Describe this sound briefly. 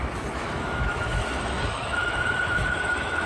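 Toronto subway train passing some distance off: a steady rumble of the cars on the rails.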